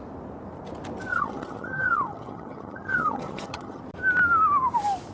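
Owl calling: three short whistled notes, each sliding down in pitch, then a longer wavering whistle that falls steadily near the end.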